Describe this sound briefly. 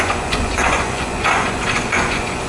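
Light, irregular clicks and taps of a hand and tools on metal parts while a belt tensioner bolt is worked out.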